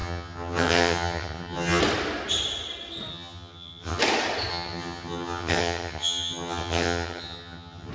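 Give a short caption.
Squash rally.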